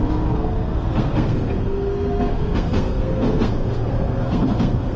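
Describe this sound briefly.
Hanshin Mukogawa Line electric commuter train running, heard from inside the carriage: a steady rumble with faint motor tones and several pairs of quick clicks as the wheels pass over rail joints.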